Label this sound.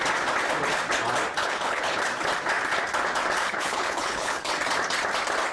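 applause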